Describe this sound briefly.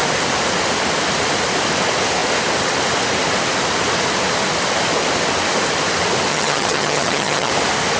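Mountain creek rushing over rocks and tumbling down small cascades: a steady, even rush of white water.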